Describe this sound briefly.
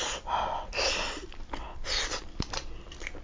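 A person biting and chewing braised pork on the bone close to the microphone.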